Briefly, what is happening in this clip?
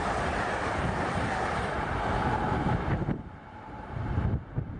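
Freight train of intermodal wagons passing at speed on the track beside the platform.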